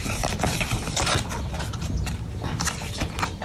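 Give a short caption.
Baseball trading cards being thumbed through by hand: faint sliding of card on card with light ticks at irregular intervals.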